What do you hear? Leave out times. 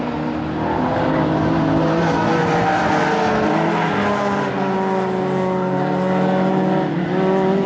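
Classic race cars, a Datsun 240Z among them, running hard through a corner one after another, several engine notes rising and falling as they pass and change gear.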